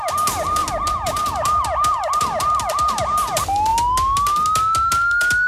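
Police vehicle siren on a fast yelp, about three falling whoops a second. About three and a half seconds in, it switches to a slow wail that keeps rising in pitch.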